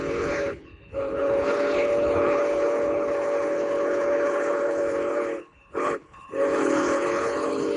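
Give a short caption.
Steam locomotive's chime whistle blowing two long blasts, one short blast and a final long blast, the long-long-short-long pattern of the grade-crossing signal, as the train approaches. A low rumble comes before the whistle starts.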